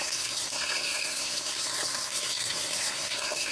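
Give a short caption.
Outdoor natural ambience: a steady high-pitched hiss, many small clicks and ticks, and a few short bird chirps.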